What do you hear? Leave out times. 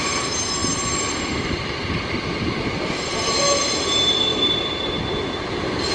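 Steel train wheels squealing in several high, whistling bursts as rolling stock moves slowly over depot track, over the rumble of diesel running.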